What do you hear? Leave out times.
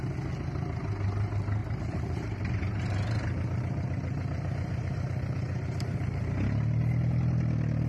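Aro 243's diesel engine running under load as the 4x4 drags a bundle of logs through mud.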